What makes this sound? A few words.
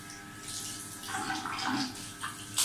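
wet hair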